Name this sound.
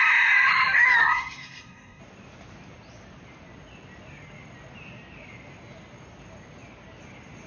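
junglefowl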